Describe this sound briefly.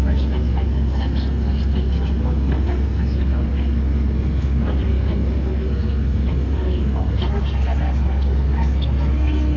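Airliner cabin noise in flight: the jet engines and airflow make a loud, steady low rumble, with faint voices of people in the cabin.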